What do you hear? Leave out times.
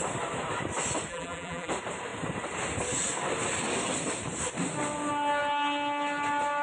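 Passenger train running, heard from an open carriage door: wheels rumbling and clicking over the rails.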